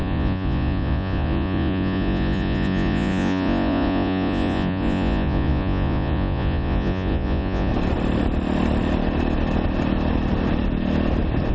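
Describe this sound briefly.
2009 Yamaha YZ450F's single-cylinder four-stroke engine running while the bike is ridden, its pitch rising and falling several times as the revs change.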